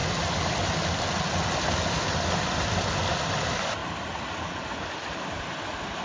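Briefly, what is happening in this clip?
Stream water rushing over rock ledges and small cascades.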